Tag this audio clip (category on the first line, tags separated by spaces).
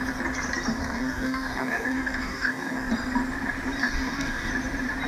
Soundscapes > Nature
phenological-recording natural-soundscape data-to-sound raspberry-pi artistic-intervention alice-holt-forest sound-installation field-recording soundscape nature weather-data modified-soundscape Dendrophone